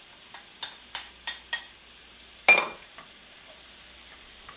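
Chopped bell pepper scraped with a wooden spoon off a cutting board into a cast-iron skillet of vegetables sautéing in butter: a few light taps, then one loud, sharp knock with a short ring a little past halfway, over a faint steady sizzle as the spoon stirs.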